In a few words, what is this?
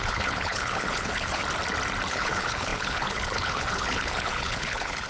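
water trough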